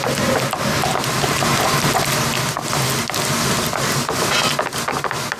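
Wooden spoon mashing soft boiled potato and egg in a bowl: a quick, irregular run of knocks and scrapes of the spoon against the bowl.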